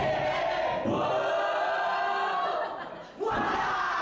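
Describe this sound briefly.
A group of young voices shouting a cheer together, loud and sustained.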